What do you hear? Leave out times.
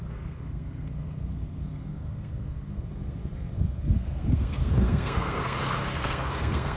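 Jeep Wrangler engine running at low speed as it creeps along a muddy, rutted trail, its low note rising and falling with the throttle. There are a few louder thumps along the way.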